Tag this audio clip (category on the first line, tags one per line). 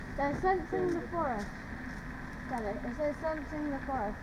Soundscapes > Nature
Dendrophone
weather-data
nature
field-recording
alice-holt-forest
data-to-sound
modified-soundscape
natural-soundscape
soundscape
artistic-intervention
phenological-recording
raspberry-pi
sound-installation